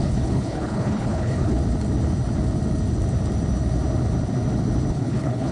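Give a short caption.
Helicopter in flight, heard from inside the passenger cabin: a steady, loud rotor and engine noise with a faint high whine that comes and goes.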